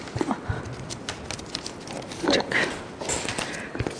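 Paper rustling with small taps and clicks as paper strips are pressed and taped onto a flipchart sheet right beside a handheld microphone.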